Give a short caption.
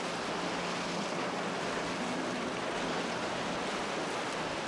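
Choppy inlet water and surf washing, with wind buffeting the microphone in gusts. Underneath runs the faint steady hum of a passing boat's outboard motor.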